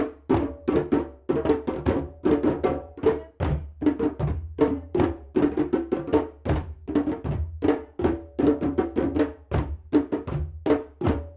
Marin, CA, USA - drumming
drumming on the dock